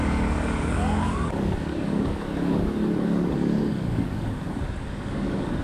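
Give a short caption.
Road traffic: motor vehicle engines running.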